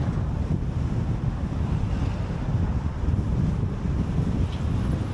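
Steady wind rumble buffeting the microphone of a car driving at expressway speed, mixed with road noise.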